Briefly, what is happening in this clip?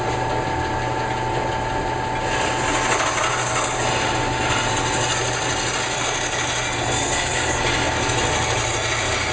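Bandsaw running steadily, its blade cutting a small piece of wood fed by hand, with a constant hum under a hiss from the cut that swells and fades as the wood is pushed through.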